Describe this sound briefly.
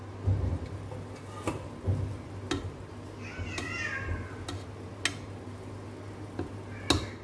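Metal spoon clicking and scraping against a cooking pot as rice is spread in layers, over a steady low hum. A few short, high gliding cries are also heard.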